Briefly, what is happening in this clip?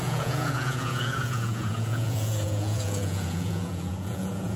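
Several race cars' engines running hard as they race around a dirt track, with a steady loud engine note and rising and falling revs over it.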